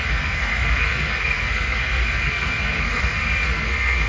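Handheld hair dryer running steadily on the glued wig lace at the hairline to set the glue: a steady high whine over a rushing hiss of air.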